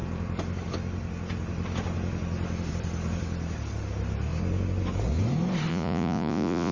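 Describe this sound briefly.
Chevrolet Corvette Z06 V8 idling steadily.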